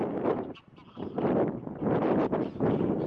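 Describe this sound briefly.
Strong wind buffeting the microphone in loud, irregular gusts.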